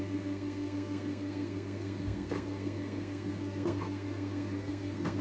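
Kitchen knife chopping pork on a wooden cutting board: a few irregular sharp taps of the blade on the board, over a steady low hum.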